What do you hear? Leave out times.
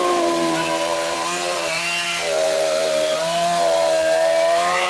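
Stihl MS 661 two-stroke chainsaw just after starting.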